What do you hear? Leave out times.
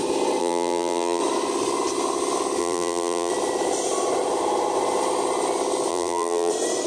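Electric drive motor and gearbox of a handmade RC model truck whining as it drives, the pitch rising and falling repeatedly with its speed.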